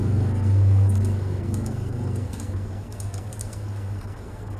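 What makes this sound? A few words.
rumble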